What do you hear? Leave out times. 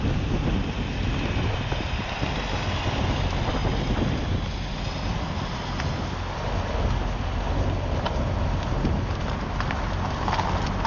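A vehicle driving slowly: a steady low engine and road rumble with wind buffeting the microphone.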